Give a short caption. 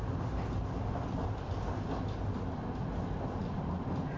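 A moving tram heard from inside the passenger car: a steady rumble of wheels on rails and running gear.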